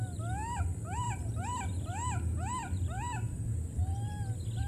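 Baby macaque crying: a run of about seven short calls, each rising and falling in pitch, roughly two a second, with softer, flatter calls near the start and near the end. A steady low rumble runs underneath.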